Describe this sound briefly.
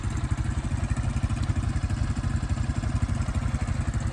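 Two small ATV engines, a KXD 200 cc and a 125 cc quad, idling steadily side by side.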